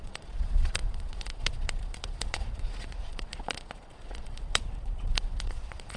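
Small kindling fire of dry twigs and split wood crackling, with irregular sharp pops a few times a second over a low rumble.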